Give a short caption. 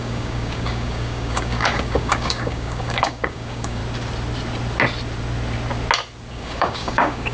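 Scattered light clicks and taps of small metal reel parts as the lubricated main shaft of a spinning reel is worked and seated through the crosswind block in the reel body, over a steady low hum.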